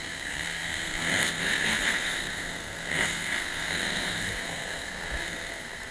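Motocross bike engine running under way, picked up by a helmet camera. Its pitch rises and drops back quickly a couple of times around the middle, over a steady rush of noise.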